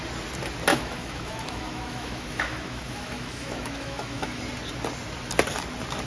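Steady background hum with a few sharp clicks and lighter ticks over it, the loudest about half a second in and again near the end.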